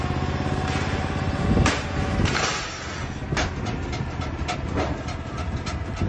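Portable roll-forming machine running as it forms a steel roof panel, with a steady low hum and quick clicking and clattering of metal. About one and a half seconds in comes a louder scraping burst, after which the hum drops away and the clatter goes on.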